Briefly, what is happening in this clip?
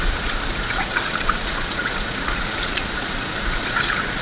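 Kayak paddle strokes dipping and splashing in calm river water, faint, with scattered drips.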